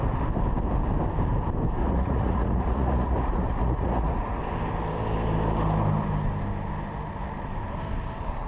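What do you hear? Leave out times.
Steady wind rush on the action camera's microphone while riding a bicycle along a road, mixed with tyre and road noise.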